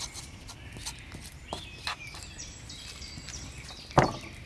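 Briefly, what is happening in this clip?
Springtime birdsong outdoors: several small birds chirping and singing steadily.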